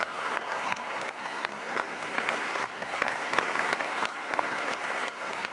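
A large audience applauding: dense, continuous clapping at a steady level.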